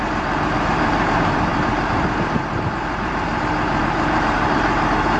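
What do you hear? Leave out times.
Cummins 5.9-litre inline-six diesel of a Sterling L7500 truck running steadily, driving its Chelsea PTO hydraulics as the scissor-lift dump bed rises. It is a steady hum with a few steady tones in it.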